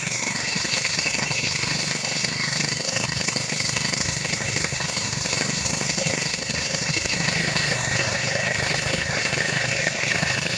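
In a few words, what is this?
tiller engine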